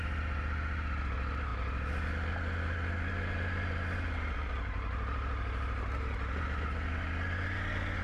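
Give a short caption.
Motorcycle engine running while riding.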